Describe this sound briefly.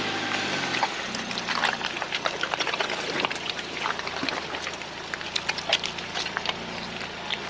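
Ford Bronco driving slowly over a rough off-road trail: the engine rises and falls in pitch several times as the throttle changes, over steady tyre and road noise with frequent knocks and rattles.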